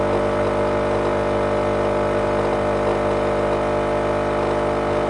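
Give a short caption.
Pad coffee machine brewing: its pump hums steadily as coffee runs into the glass.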